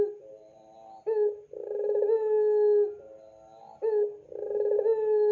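Puter pelung (ringneck dove) cooing in long drawn-out calls: one call ends just as the sound begins, then two more follow. Each opens with a short sharp note and then holds a long, slightly falling coo for over a second. It is the kind of call played as a lure to prompt caged doves to start cooing.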